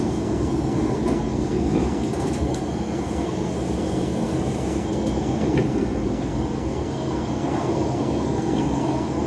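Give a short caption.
Steady running noise of an elevated metro train heard from inside the moving carriage: a continuous rumble of wheels on the rails.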